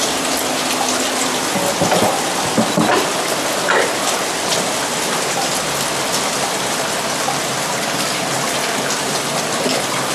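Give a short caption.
Steady rain falling on garden trees and foliage, an even hiss.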